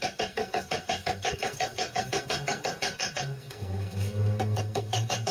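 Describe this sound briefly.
Ball peen hammer tapping rapidly through gasket paper against the metal edge of the engine cylinder, cutting out the centre hole of a new paper cylinder gasket.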